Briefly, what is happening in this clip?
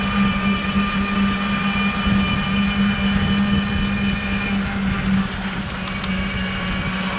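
Golf cart driving steadily along a paved road: a steady low hum from its drive, a faint thin whine above it that shifts slightly in pitch a few times, and rumble from the tyres on the road.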